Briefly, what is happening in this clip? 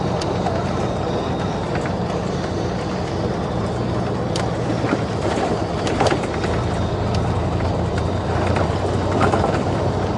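Interior noise of a moving road vehicle: a steady engine drone with a low hum that shifts in pitch several times, over road noise, with a few brief rattles.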